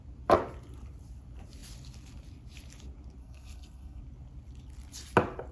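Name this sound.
polish bottle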